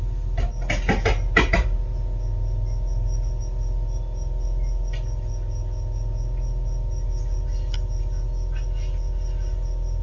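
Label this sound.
construction work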